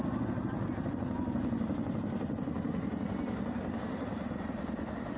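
Boeing CH-47 Chinook tandem-rotor helicopter flying low overhead, its twin rotors making a loud, steady rapid chop, growing slightly fainter near the end as it moves off.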